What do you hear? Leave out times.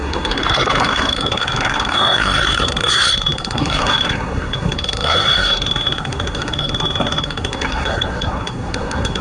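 A hooked asp thrashing and splashing at the water's surface as it is played on a spinning rod.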